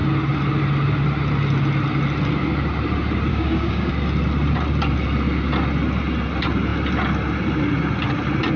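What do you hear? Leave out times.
Caterpillar hydraulic excavator's diesel engine running steadily.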